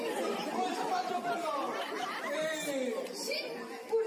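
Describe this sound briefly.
Speech only.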